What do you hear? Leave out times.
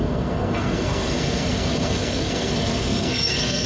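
Hand glass cutter scoring a large sheet of glass.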